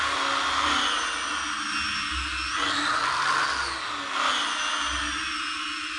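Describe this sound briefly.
Handheld angle grinder with a sanding disc running steadily while sanding a wooden window frame smooth.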